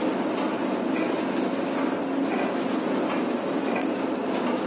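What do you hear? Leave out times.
Pencil scratching steadily on paper in quick back-and-forth shading strokes, filling an area in dark.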